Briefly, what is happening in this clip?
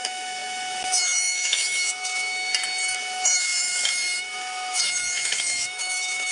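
Combination woodworking machine running with a steady high whine while boards are fed through its planer, the cutter shaving the wood with a rough hissing noise.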